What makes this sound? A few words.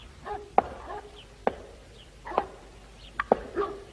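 spoon and bowl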